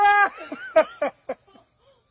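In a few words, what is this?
laughter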